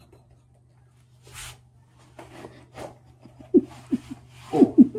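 A man shifting his body on a foam yoga mat, with a short breath or rustle about one and a half seconds in. In the second half comes a run of short vocal bursts from a person, a few tenths of a second apart.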